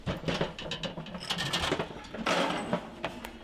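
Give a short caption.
Clattering and knocking of a Broil King Porta Chef 320 camping gas grill being turned over and set upright on its clipped-in metal legs: a run of rattles and knocks.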